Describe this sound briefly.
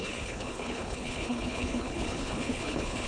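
Mountain bike rolling fast over a gravel path: steady tyre noise with small rattles and clicks from the bike, and a low rumble of wind on the camera's microphone, getting slowly louder.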